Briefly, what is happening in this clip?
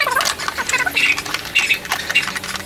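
Handling noise: irregular light clicks, taps and rattles of tools and parts being worked on a plywood jig, with no motor running.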